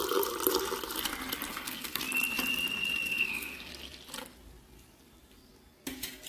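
Pomegranate juice pouring in a stream into a small clay cup, splashing and frothing, until the pour stops about four seconds in. A short knock follows near the end.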